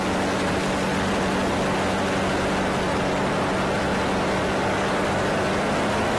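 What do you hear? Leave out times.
Engine of an ultralight aircraft running steadily at low power on the ground.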